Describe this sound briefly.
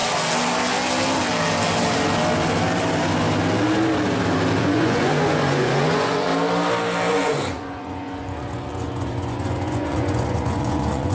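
Two drag-racing cars, a 1950s Chevrolet and a first-generation Camaro in a stick-shift class, launch hard and run down the strip at full throttle. The engine pitch climbs and drops back with each gear shift.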